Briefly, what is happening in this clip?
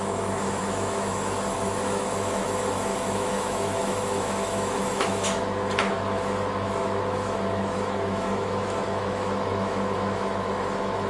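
Steady machine hum with several fixed pitches from the rolled-ice-cream machine's refrigerated cold plate running, with a few sharp clicks of a knife tapping a plastic cutting board as an avocado is cut.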